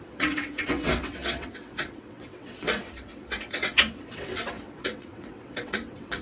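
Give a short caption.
A hand rubbing ghee around the inside of a stainless-steel plate.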